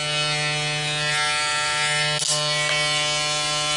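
Cordless Stylecraft Ergo magnetic-motor hair clipper running with a steady, even buzz. A sharp click comes about two and a half seconds in.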